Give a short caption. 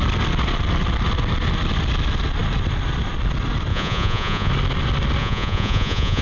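Heavy wind noise buffeting a suction-cup-mounted onboard camera in an open-cockpit 1984 Royale S2 sports racer at racing speed, over its Ford 2.0-litre four-cylinder engine climbing through the revs several times and dropping back at each upshift or lift.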